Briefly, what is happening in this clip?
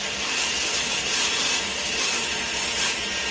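Table saw running with its blade cutting into a 4x4 teak post that a cordless drill slowly rotates over it in a homemade table-saw lathe jig, turning the post into a round dowel. A continuous machine noise with rough, uneven cutting rasps.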